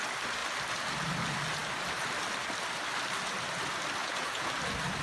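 Steady rain falling on the trees and ground, an even hiss with no breaks.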